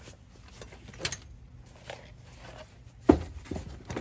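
A hard-cased tool kit being shoved onto a shelf of a truck service-body compartment: a handful of knocks and scrapes, the loudest a sharp knock about three seconds in.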